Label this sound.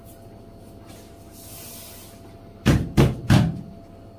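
rolling pin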